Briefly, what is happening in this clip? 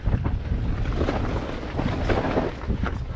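Downhill mountain bike bouncing fast over rock: a continuous clatter of tyres striking stone and the bike's frame and parts rattling, with many sharp knocks. Heavy wind buffets the rider's camera microphone throughout.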